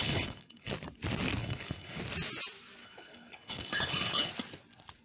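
Ice cubes rattling and crunching as they are tipped in among drinks inside black plastic bin bags, with the plastic crackling. Glass bottles clink, most clearly about three and a half seconds in.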